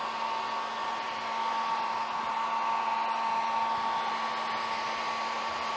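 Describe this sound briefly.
Handheld hair dryer switched on.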